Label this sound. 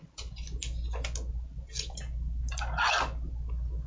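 handling noise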